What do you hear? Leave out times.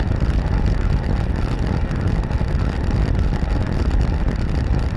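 Wind buffeting the microphone of a camera mounted on a recumbent bicycle ridden at speed: a loud, steady low rumble.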